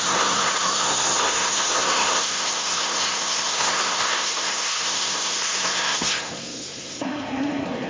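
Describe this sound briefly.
Wire-feed welder arc running in a steady hiss as steel sheet is welded.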